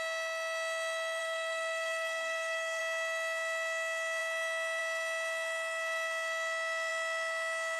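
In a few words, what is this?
civil defense siren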